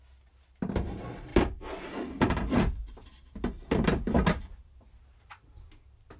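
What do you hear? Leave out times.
A sink cover being lifted and set back down on a bathroom countertop.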